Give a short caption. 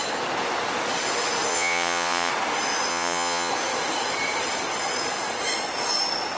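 Bundang Line electric multiple unit rolling past over the rails.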